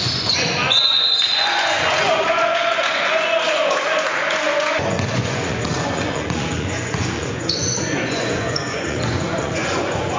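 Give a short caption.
Live basketball game sound in a gym: a basketball bouncing on the hardwood floor and players' unintelligible voices echoing around the hall.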